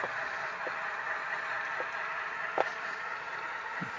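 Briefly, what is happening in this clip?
Tsunami sound decoder in an HO-scale Alco RS10 model locomotive playing a steady diesel engine sound through its small onboard speaker as the model runs. A few sharp clicks from the wheels on the track come through.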